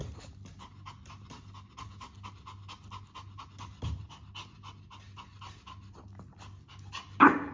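A Pomeranian panting rapidly, about four to five quick breaths a second, then one short, loud bark about seven seconds in.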